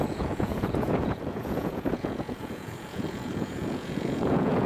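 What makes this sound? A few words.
wind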